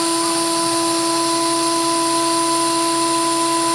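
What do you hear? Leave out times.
2.2 kW water-cooled CNC spindle spinning up.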